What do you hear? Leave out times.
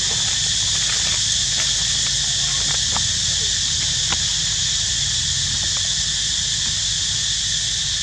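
Steady, high-pitched drone of an insect chorus, unbroken throughout, over a low steady rumble, with a few faint scattered clicks.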